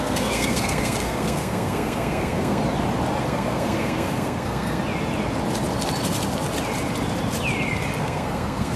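Short, high chirping calls, each falling in pitch, repeated several times half a second in runs with a lull around the middle, over a steady outdoor hiss.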